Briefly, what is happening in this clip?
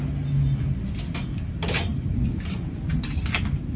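Clothes hangers clicking and scraping on a metal clothes rail as garments are pulled off and held up, a dozen or so sharp clicks spread out.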